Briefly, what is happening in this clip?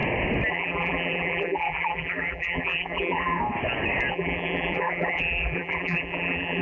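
Kenwood TS-590 HF transceiver receiving lower-sideband signals on the 40 m amateur band while being tuned across it.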